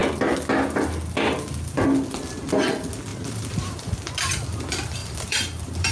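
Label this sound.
griddle spatula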